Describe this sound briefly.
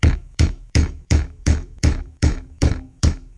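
Claw hammer knocking on a wooden block to drive the pistons into the bores of a 1967 MGB front brake caliper.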